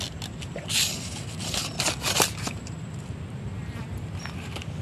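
A few short rustling scrapes from a fishing landing net being handled and set down, the loudest about a second in and again near two and a half seconds.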